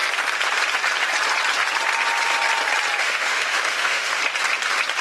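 A large audience applauding: a dense, steady clatter of many hands clapping that dies away right at the end.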